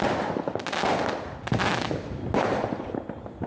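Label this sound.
fireworks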